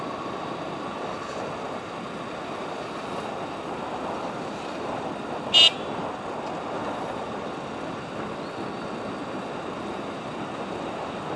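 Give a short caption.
Steady noise of a motorcycle ride on a town road, engine, tyres and wind on the microphone.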